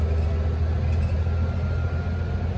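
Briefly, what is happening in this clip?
City transit bus engine and drivetrain heard from on board, a loud low drone under way.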